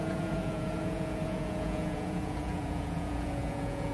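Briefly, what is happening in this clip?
Farm tractor's diesel engine running steadily in the field, with a steady tone that drifts slightly in pitch.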